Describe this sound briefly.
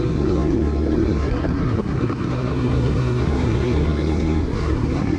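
2014 Husaberg FE501's single-cylinder four-stroke engine running under way, the revs rising and falling again and again as the rider accelerates and backs off.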